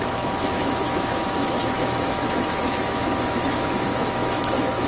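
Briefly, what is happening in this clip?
Aquarium air line and filter running: a steady wash of bubbling water over a low electric hum from the pump.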